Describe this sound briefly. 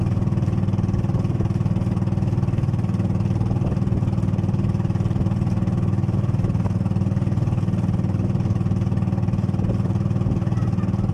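Outrigger boat's engine running steadily under way, a constant low drone with no change in speed.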